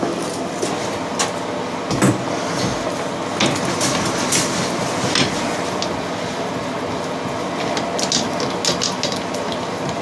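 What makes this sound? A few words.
lathe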